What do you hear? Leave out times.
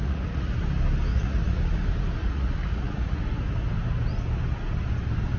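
Steady low rumble of road traffic, with a few faint short higher sounds now and then.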